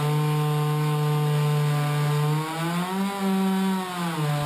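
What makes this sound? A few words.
chainsaw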